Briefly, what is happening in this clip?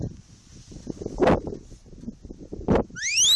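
A quad bike (ATV) engine running steadily at idle.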